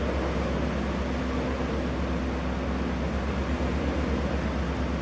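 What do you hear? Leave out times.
Engines and KaMeWa waterjets of a 42 m Brødrene Aa carbon-fibre catamaran ferry running steadily as it manoeuvres, a low drone and hum over the rush of churned water.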